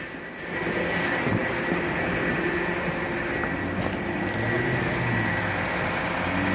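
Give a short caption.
Truck-mounted crane's engine running steadily amid street traffic.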